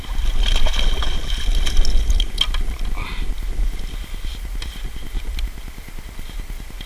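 Landing net with a pike in it lifted out of the water into an inflatable boat: water splashing and dripping off the mesh, loudest in the first two seconds, then fainter knocks and rustling as the fish is handled in the net. A low rumble sits underneath.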